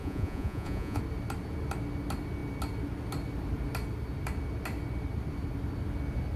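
A hammer striking a metal pipe used as a drift, about ten sharp, ringing metallic taps over some four seconds, driving a heated ball bearing onto an electric motor's rotor shaft. A steady low machinery hum runs underneath.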